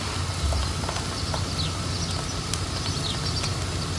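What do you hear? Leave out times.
An egg frying in oil in a non-stick pan on a portable gas camp stove: a soft, steady sizzle with scattered small pops and crackles.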